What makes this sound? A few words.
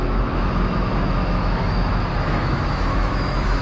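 motor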